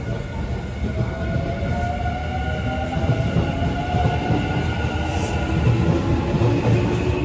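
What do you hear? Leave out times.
Nankai electric train pulling out of the station: its traction motors whine rising in pitch as it speeds up, over wheel-and-rail rumble.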